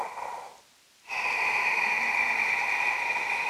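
A man's slow, audible yoga breath drawn through the throat. An inhale ends about half a second in, there is a brief held pause, and then a long steady exhale follows as the arms sweep forward.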